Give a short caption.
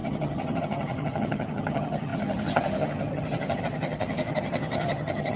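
Dog panting steadily and rapidly close to the microphone.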